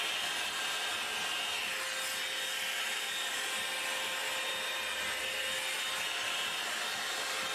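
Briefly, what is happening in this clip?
Revlon Perfect Heat Perfectionist 2-in-1 hot-air dryer brush running steadily: the blowing air and a high motor whine.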